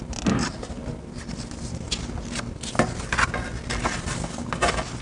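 A picture-book page being handled and turned: soft paper rustling with a few light taps and clicks.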